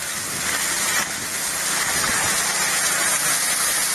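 Water rushing and splashing down a highbanker sluice box, a loud steady rush that grows louder about a second in.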